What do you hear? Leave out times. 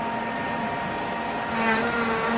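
Shapeoko Pro CNC router carving wood.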